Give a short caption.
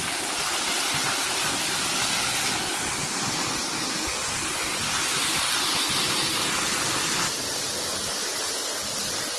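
Water pouring steadily through the spillway openings of a small stone hill dam and splashing into the pool below.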